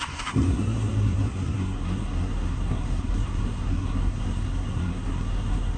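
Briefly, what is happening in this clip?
2004 Suzuki GSX-R1000's inline-four engine, fitted with a Yoshimura TRS slip-on exhaust, being started.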